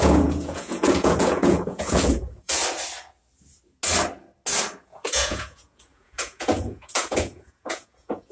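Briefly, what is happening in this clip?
Knocks, clicks and clanks of parts and tools being handled under a tipped-back Whirlpool top-load washer.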